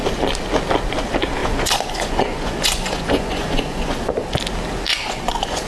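A person chewing a mouthful of food close to a clip-on microphone, with irregular small clicks of the mouth and teeth.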